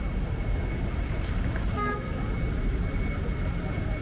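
Street ambience with a heavy low rumble and a thin steady high tone, broken about two seconds in by a short vehicle horn toot.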